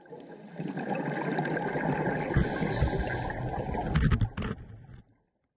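Muffled underwater noise heard through a GoPro's waterproof housing: a steady rush of moving water, with a few sharp knocks a little after four seconds in. The sound then cuts out abruptly to silence.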